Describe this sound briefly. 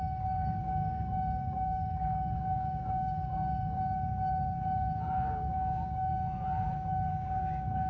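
Level-crossing warning alarm sounding one steady, unbroken tone over the low rumble of idling motorcycle engines.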